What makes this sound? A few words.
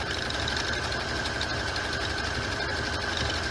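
sewing machine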